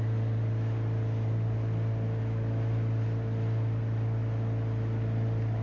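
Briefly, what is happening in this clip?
Small boat's outboard motor running at a steady, high cruising speed: a loud, even drone with water rushing along the hull.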